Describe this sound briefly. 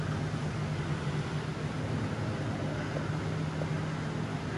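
Electric ventilation fans or air units running with a steady low hum and even hiss.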